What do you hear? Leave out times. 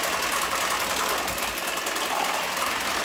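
Electric hand mixer with colored pencils fixed to it, running with the pencils pressed against cardboard: a steady motor buzz with busy rattling and scratching.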